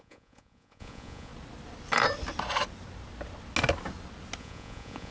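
Small metal tools and iPhone parts handled on a workbench: a sharp metallic clink about two seconds in and another about a second and a half later, with a few lighter ticks, over a faint steady hiss that comes in about a second in.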